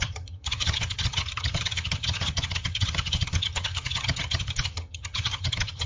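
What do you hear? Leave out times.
Fast, continuous typing on a hot-swap mechanical keyboard fitted in turn with Kailh BOX Jade, Kailh BOX Navy and NK Sherbet clicky switches, every keystroke a sharp click made by the switch's click bar. The typing stops briefly several times.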